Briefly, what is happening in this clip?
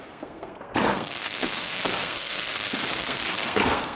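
Comet 'Breakdown' ground firework going off.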